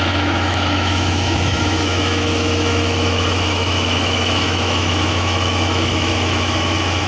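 Steady low hum of an idling engine, with no change in pitch or level.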